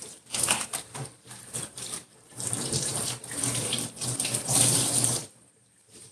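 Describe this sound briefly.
Water running and splashing, as from a kitchen tap, in uneven spurts with short breaks.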